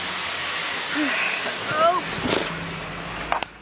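Steady outdoor background noise with wind on the microphone, then a few sharp clicks of a car door near the end, after which the outside noise drops away.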